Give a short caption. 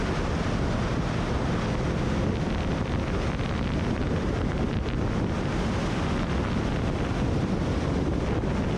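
Heavy, steady wind noise on a camera microphone carried on a moving motorcycle at road speed, with the motorcycle's engine note faint underneath.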